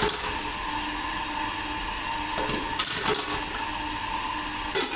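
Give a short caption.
Stainless steel utensil workshop noise: machinery running steadily under a frequent clatter of metallic clicks and knocks from steel bowls and a flywheel power press.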